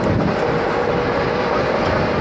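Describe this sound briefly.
Diesel engines of heavy construction machinery running.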